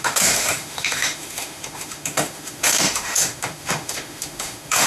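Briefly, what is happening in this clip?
Irregular light metallic clicks of a multi-prong transfer tool against the latch needles and metal needle bed of a knitting machine, as stitches are lifted off and crossed for a cable.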